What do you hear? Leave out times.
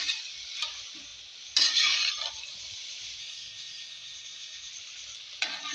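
Boiled fusilli pasta and masala frying in a metal kadhai: a steady sizzle, with scrapes and knocks of a metal spatula against the pan at irregular intervals as it is stirred.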